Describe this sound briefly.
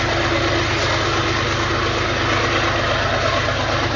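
Diesel-electric locomotives of a loaded iron-ore freight train working at full throttle (notch 8) up a steep grade.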